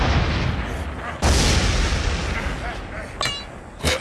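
Crumbling rock and falling rubble: a deep rumbling crash fading away, then a second sudden crash about one and a half seconds in that dies down slowly. A brief high voice-like squeak comes near the end.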